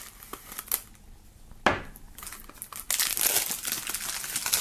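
Plastic shrink-wrap on a CD jewel case being slit with a knife and peeled off. A few sharp clicks come in the first two seconds, then dense crinkling of the film from about three seconds in.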